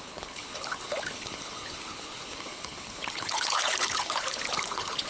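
Small river water trickling and lapping steadily, with a brief louder burst of crackly splashing about three and a half seconds in.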